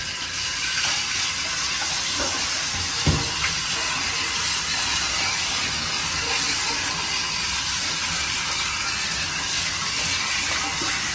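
Handheld shower head spraying water steadily, rinsing shampoo out of a wet cat's fur in a bathtub. A single sharp thump about three and a half seconds in.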